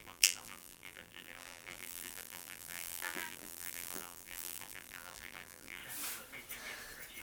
Taishan District, New Taipei City - Guide dog and owner
Guide dog and owner, Binaural recordings, Zoom H6+ Soundman OKM II
24 December 2013, ~18:00